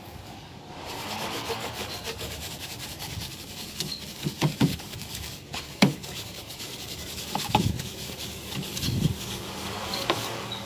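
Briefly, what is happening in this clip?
A soft bristle brush sweeping and rubbing over the plastic engine cover and parts of a car's engine bay, dusting them off in repeated passes.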